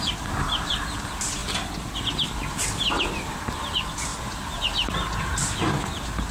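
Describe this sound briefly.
Domestic chicks peeping in frequent short high chirps, with a hen clucking now and then. A few sharp ticks stand out.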